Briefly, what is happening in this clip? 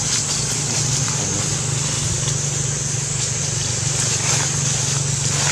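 Steady outdoor background: a low motor-like hum with a constant high hiss over it and faint clicks now and then.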